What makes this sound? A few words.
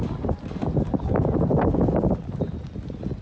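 wind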